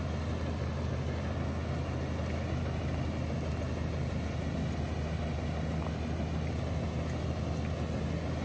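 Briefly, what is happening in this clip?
Tractor engine running steadily while driving a straw reaper that chops wheat stubble into bhusa and blows it through a pipe into a trolley. It is a continuous low drone.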